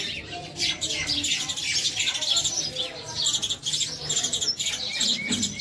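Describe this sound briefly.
House sparrows chirping.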